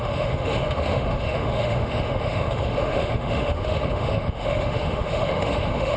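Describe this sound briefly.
Steady rush of wind and road noise on a GoPro mounted to a moving road bike's handlebars, with tyre hum on asphalt and a few short knocks from bumps in the road.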